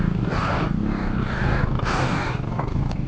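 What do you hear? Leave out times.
Motorcycle engine running as the bike climbs a rough, rocky dirt track, a steady low rumble broken by frequent knocks and rattles as it jolts over stones.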